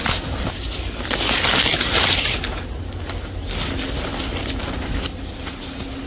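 Footsteps on a dirt forest trail, with a louder stretch of rustling through leaves and brush about one and a half seconds in, over a steady low rumble.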